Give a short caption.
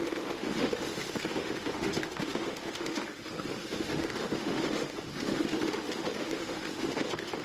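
Enduro mountain bike descending a rough trail: knobby tyres rumbling over dirt, roots and rocks, with constant clattering and knocking from the chain and frame.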